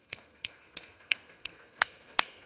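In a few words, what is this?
clapping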